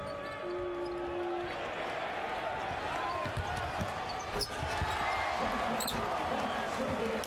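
A basketball being dribbled on a hardwood court, with several bounces from about the middle on, over steady arena noise.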